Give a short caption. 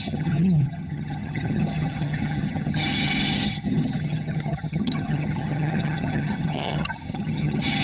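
Scuba diver breathing through a regulator.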